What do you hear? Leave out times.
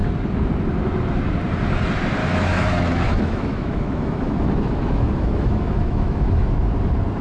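Road traffic.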